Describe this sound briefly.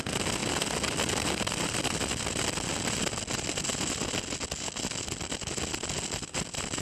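Caterham Seven race car at speed, heard onboard: wind rush on the microphone over a steady engine drone.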